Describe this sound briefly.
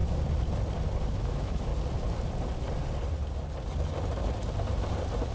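Steady cabin noise of a moving vehicle at road speed: a low rumble from the road under an even rushing hiss.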